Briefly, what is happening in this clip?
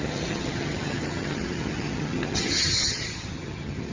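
NJ Transit locomotive-hauled train passing on the rails.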